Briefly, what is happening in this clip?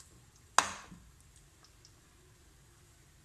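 Long metal spoon stirring peas in sauce in a stainless steel pot: uneven bursts of scraping and clinking against the pot.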